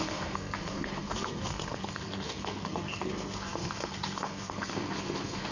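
French bulldog licking ice cream out of a paper cup: a rapid run of short, wet licks and smacks.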